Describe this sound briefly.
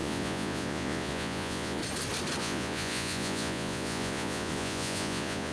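Freight train cars rolling past close by, steel wheels clattering over the rail joints in a steady loud run.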